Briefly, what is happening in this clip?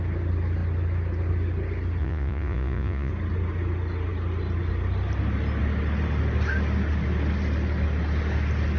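A narrowboat's diesel engine running steadily as the boat moves slowly along the canal.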